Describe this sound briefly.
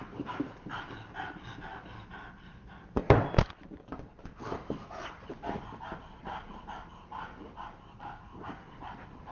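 Bulldog panting hard in rapid rhythmic breaths while playing, with a few louder sudden sounds.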